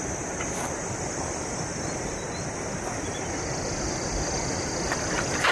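Insects chirring steadily in one high continuous tone. Near the end come a few sharp rustles of a nylon bag being handled.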